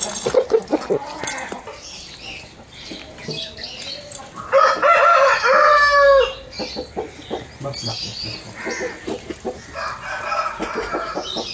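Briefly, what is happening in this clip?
Aseel roosters crowing.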